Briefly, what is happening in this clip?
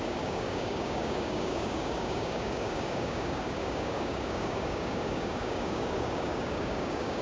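Mountain stream rushing steadily over a rocky bed.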